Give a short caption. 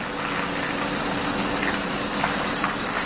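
Heavy truck combination with refrigerated trailers rolling slowly at low engine speed, a steady hum with a thin high whine over the noise of the engine and tyres.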